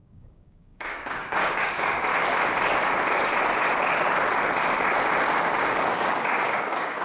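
Audience applauding. After a hush, the clapping breaks out suddenly about a second in, holds steady, then fades away near the end.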